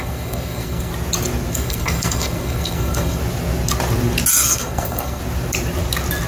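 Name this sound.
spoon and bowl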